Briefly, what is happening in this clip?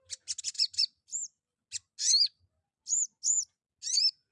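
Olive-backed sunbird calling.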